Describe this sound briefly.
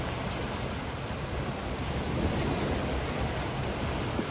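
Small waves breaking and washing up a sandy beach.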